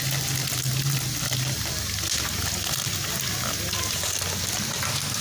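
Wood fire crackling under a cooking pot: irregular sharp pops and snaps, one louder pop about two seconds in, over a low steady hum.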